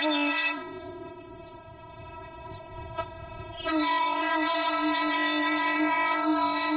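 Horn of an approaching Indian Railways electric locomotive: one short blast, then a long steady blast of about three and a half seconds starting about three and a half seconds in.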